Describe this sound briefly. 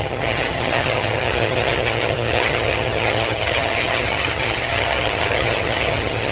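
Wind and rain on a moving car in a severe storm, heard from inside the cabin: a steady loud hiss over a low rumble of engine and road noise.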